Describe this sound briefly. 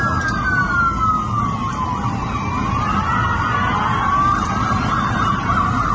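Several police motorcycle sirens wailing at once, their pitches rising and falling out of step with each other over a low rumble.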